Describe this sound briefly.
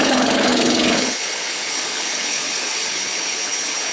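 BMW R nineT 1170 cc air/oil-cooled boxer twin running.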